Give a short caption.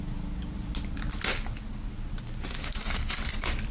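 A knife tip slitting the plastic film on a CD jewel case: sharp clicks and scratches of the blade against the hard plastic case, with some crinkling of the film.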